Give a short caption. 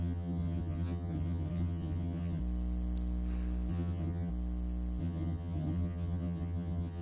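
Steady electrical hum made of many evenly spaced tones, with a couple of faint clicks and some rustling of handling.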